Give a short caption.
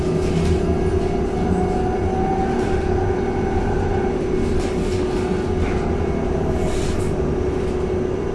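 Cabin sound of a LiAZ-6274 electric bus under way: steady low road rumble and a constant hum.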